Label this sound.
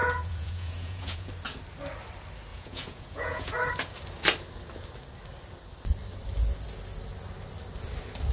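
dog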